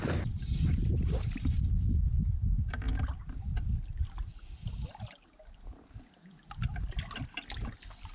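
Water lapping and gurgling against a pontoon boat's pontoons, with an uneven low rumble and scattered small clicks and knocks; it goes quieter for a moment a little past halfway.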